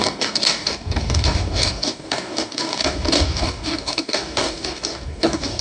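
Scissors snipping through a thin plastic soda bottle: a run of irregular cuts, about two a second, with the plastic crackling as it gives.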